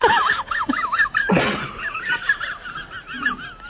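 High-pitched, warbling laughter, with a short burst of hiss about one and a half seconds in.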